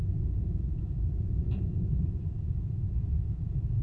Kaliningrad, Russia, metallic bridge
contact microphones on abandoned bridge, low frequencies
Kaliningradskaya oblast, Russia, 8 June